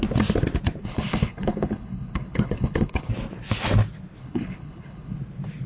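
Typing on a computer keyboard: a quick run of key clicks for about three seconds, then a heavier key press about three and a half seconds in and a few scattered taps after it.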